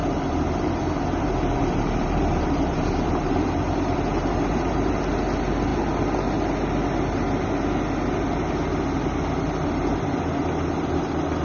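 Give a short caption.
Hyundai PC220 crawler excavator's diesel engine running steadily under load as the machine tracks down off a trailer onto a gravel pile.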